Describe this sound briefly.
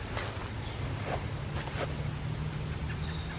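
Outdoor ambience.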